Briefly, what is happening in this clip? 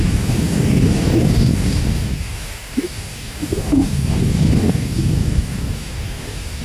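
Wind buffeting the microphone outdoors, in gusts that rise and fall, with a few faint high bird chirps.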